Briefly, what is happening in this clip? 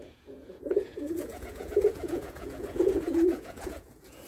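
Several domestic pigeons cooing in the loft, in repeated short warbling phrases.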